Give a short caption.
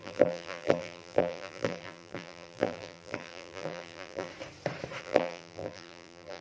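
Hands kneading soft, sticky yeast dough in a plastic bowl.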